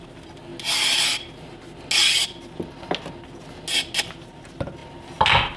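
Veg-tan leather strap being drawn through a wooden strap cutter's blade, slicing a thin strip off its edge with a short scraping sound on each pull. Four pulls, the last one sharper and louder.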